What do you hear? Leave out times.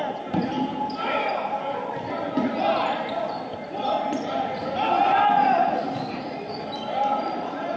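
No-sting dodgeballs bouncing and thudding on a hardwood gym floor and off players, again and again at irregular moments, in a gymnasium, with players shouting and calling out between the impacts.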